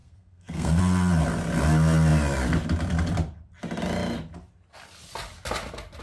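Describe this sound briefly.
An electric power tool run in a series of short bursts, its motor pitch rising as it spins up and falling as it winds down.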